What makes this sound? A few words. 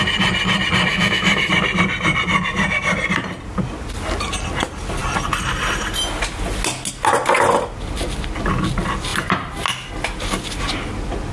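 piercing saw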